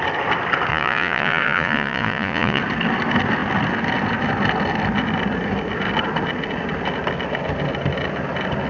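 Model railway train running along the track, heard from a small camera riding on it: a steady rolling rumble and whir with many small clicks.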